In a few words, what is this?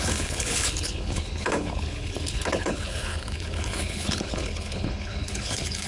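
RC crawler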